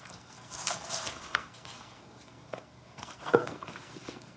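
A packaging box being handled off-camera: a faint rustle, a few light clicks, then one sharp knock about three and a half seconds in as the box is set down.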